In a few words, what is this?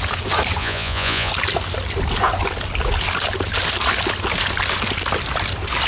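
dog wading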